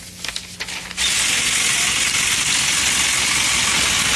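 After a second of quiet room tone, a loud, steady vehicle engine noise with heavy hiss cuts in abruptly and runs on evenly.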